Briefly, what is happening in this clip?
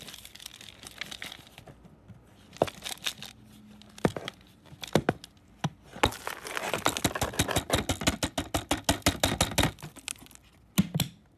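Clicks, knocks and rattling of a vacuum cleaner's clear dust canister being handled and emptied, with debris spilling out.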